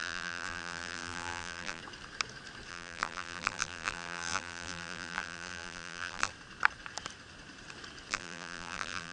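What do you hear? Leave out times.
Rain pattering on the camera: a steady hiss with many irregular sharp drop clicks.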